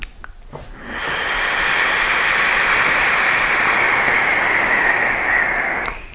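A long draw on an e-cigarette: a few clicks, then a steady hiss of air and vapour pulled through the atomizer for about five seconds, stopping sharply.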